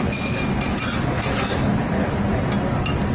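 Cutlery clinking against plates and dishes: a scattering of light clinks, some with a short ring, over a steady low room hum.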